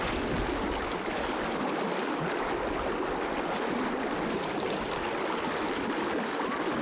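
Fast, shallow river current rushing steadily through a riffle around a wading angler.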